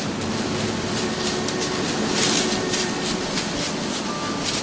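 White-tailed deer footsteps crunching and rustling through dry fallen leaves, irregular, the loudest about two and a half seconds in, over a steady rumbling background noise.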